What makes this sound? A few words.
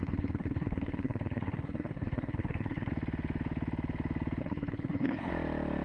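dirt bike engine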